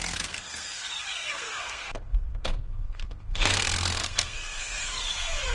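Cordless impact wrench zipping lug nuts off a wheel, in two short bursts about four seconds apart. After each burst the motor winds down with a falling whine.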